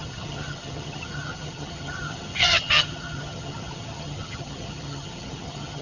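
Waterbirds on a lake calling: a few soft, short calls, then two loud, clear calls in quick succession a little under halfway through, over a steady low background rumble.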